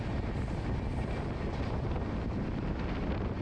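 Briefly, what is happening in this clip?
Shatabdi Express train running, a steady loud rush of wind and rolling noise with wind buffeting the microphone.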